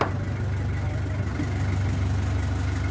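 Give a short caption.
Outrigger fishing boat's engine idling, a steady low drone.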